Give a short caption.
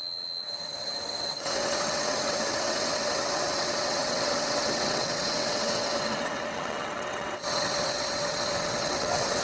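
Manual metal lathe turning a steel workpiece, the tool cutting and throwing off curled chips: a steady cutting noise with a constant mid-pitched whine.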